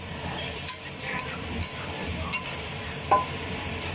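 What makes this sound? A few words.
stir-frying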